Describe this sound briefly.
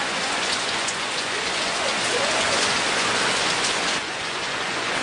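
Steady rain falling on leaves and clay roof tiles.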